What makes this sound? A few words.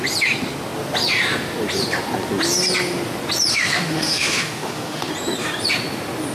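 animal calls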